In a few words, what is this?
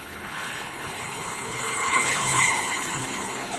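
click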